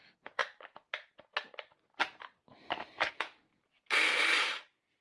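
A 4-inch battery-powered mini chainsaw being handled, with a run of plastic clicks and knocks. About four seconds in, its motor and chain run briefly, for under a second.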